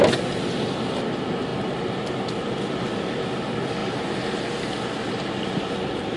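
Steady engine and road noise inside a moving car's cabin on a wet road, with a short knock just after the start.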